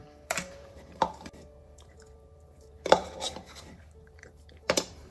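Metal teaspoon and spatula scraping and knocking against a plastic chopper bowl while scooping sticky gingerbread cheesecake mixture, with four sharp taps spread through.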